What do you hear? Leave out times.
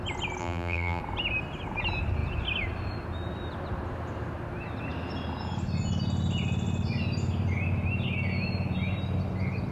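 Several wild birds singing and chirping over a steady low outdoor background rumble.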